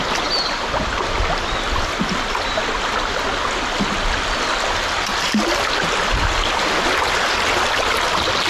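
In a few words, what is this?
river rapids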